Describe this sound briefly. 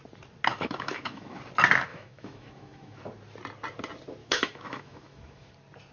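Hard plastic toy fruit pieces clicking and knocking on a plastic cutting board and plate, with rasping rips of velcro as fruit halves are pulled or cut apart with a plastic knife.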